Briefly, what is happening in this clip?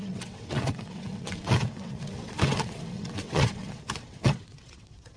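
Whirlpool front-loading washing machine tumbling a wash with its door open.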